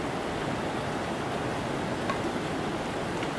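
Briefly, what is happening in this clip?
Steady rushing of white water through rocky stream rapids.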